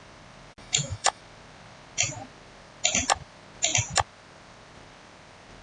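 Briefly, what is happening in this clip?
Computer mouse buttons clicking.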